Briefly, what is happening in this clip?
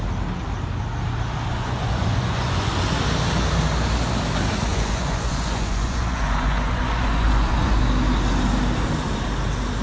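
Motor vehicle noise.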